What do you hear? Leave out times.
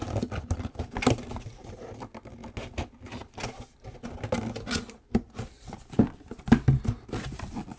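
Cardboard diorama wall pieces being folded and handled: repeated scrapes, rubs and light taps of cardboard, with a few sharper knocks.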